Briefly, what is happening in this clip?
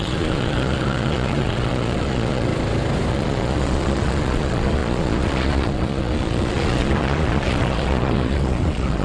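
Racing go-kart engine running hard, its pitch rising and falling repeatedly as the kart accelerates and slows, with wind noise on the microphone.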